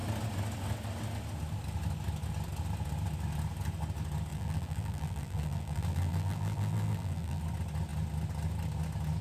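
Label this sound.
car engine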